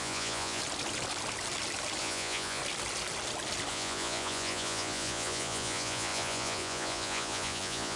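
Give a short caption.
Water running and pouring steadily, as from a fountain spilling into a pool.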